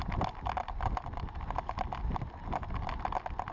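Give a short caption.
Wind rush and road vibration on a camera riding on a road bike at speed: a steady, muffled rushing noise with a constant patter of small rattles and knocks from the road surface.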